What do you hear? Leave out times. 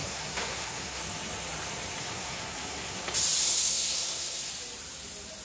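Steady hum of a CNC steel-cutting machine with a few light clicks.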